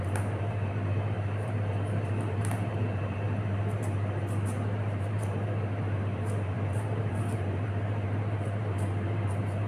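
Steady low machine hum of kitchen equipment, with faint, irregular scraping ticks from a knife shaving strips of skin off a bottle gourd.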